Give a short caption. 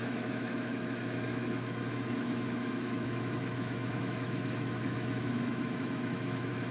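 CatGenie self-washing cat box running its cleaning cycle: a steady motor hum as the bowl turns and the comb-shaped scoop arm works through the granules.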